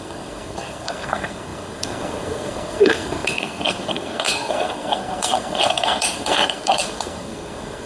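Small metal camp coffee gear being handled, a stovetop moka pot and a little metal cup: a run of light clinks and knocks, some ringing briefly, starting about two and a half seconds in and lasting about four seconds.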